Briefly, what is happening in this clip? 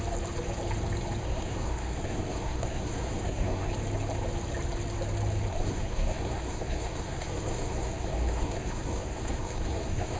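Water pouring and trickling steadily, with a faint steady hum under it.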